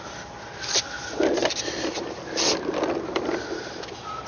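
Rustling and scraping with a few sharp scuffs, as a person crawls under a semi truck.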